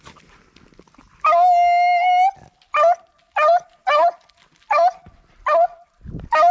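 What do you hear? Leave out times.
A rabbit hound baying.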